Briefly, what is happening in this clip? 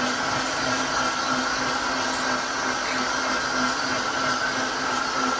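Vitamix Ascent A3500 blender running its smoothie preset program, blending a full jar of greens and frozen fruit: a loud, steady whir with a constant motor whine that swells and eases a little over the run.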